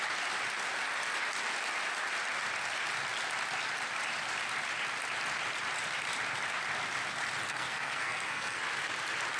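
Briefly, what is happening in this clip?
Large audience applauding at the close of a lecture.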